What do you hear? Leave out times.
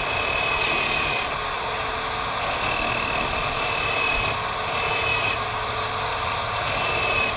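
Corded electric drill, clamped to a bench as a makeshift grinder, running continuously while the sharp end of a steel garage door spring hook is pressed against it to deburr it. A steady high motor whine with a grinding hiss, its pitch dipping slightly now and then as the steel is pushed against it.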